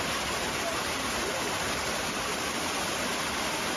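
Steady rushing hiss of a small waterfall cascading down a rocky ravine, even and unbroken.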